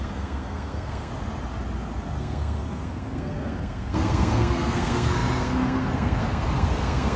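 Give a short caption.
City street traffic: cars and other vehicles passing, a steady wash of engine and tyre noise.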